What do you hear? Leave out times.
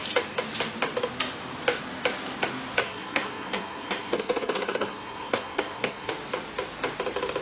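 Fidelity Challenger thermal printer printing: a quick, uneven run of sharp clicks, with a motor whir in several stretches as the paper feeds out.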